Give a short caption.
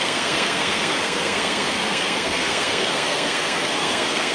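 Floodwater rushing steadily through a metal culvert pipe, pouring through and over a partly cleared beaver dam of sticks and mud, heard from inside the pipe.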